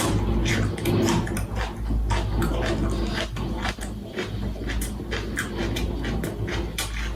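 Close-miked chewing of raw red bell pepper, with crisp, wet crunches coming irregularly several times a second.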